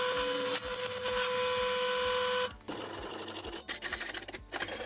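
A hole saw in a pillar drill cutting through the steel pipe of an exhaust cutout valve, with a steady high-pitched metal squeal. The squeal stops after a little under 3 seconds. After that, a hacksaw cuts the same pipe with rasping back-and-forth strokes.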